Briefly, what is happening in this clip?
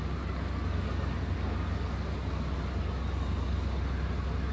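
Narrowboat's diesel engine running steadily at cruising speed, a low, even hum.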